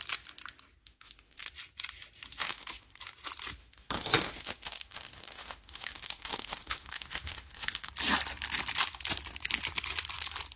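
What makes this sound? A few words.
card pack wrapper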